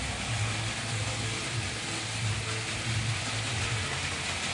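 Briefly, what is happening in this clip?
Märklin H0 model trains running on metal track: a steady whirring hiss of wheels and motors with a faint high whine.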